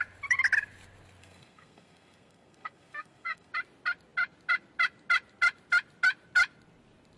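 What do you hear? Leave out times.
Fighting-purr turkey calling.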